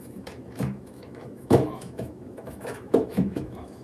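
Roland VGA5 amplifier chassis knocking and scraping against its cabinet as it is pushed back into place: several short knocks, the loudest about one and a half seconds in, with a few more close together near the end.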